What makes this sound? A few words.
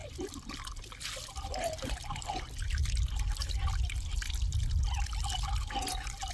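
water tap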